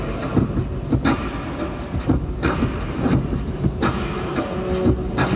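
Live beatboxed percussion loop played loud through an arena PA: a heavy, repeating beat with a strong hit about every second and a half and quicker mouth clicks and thumps between them, with no singing over it.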